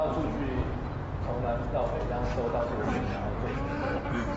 tamtamART.Taipei - dog
dog in the gallery, Sony PCM D50